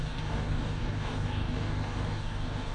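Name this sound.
car engine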